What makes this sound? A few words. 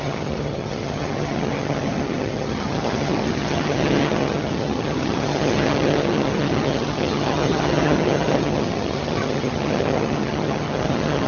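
lake waves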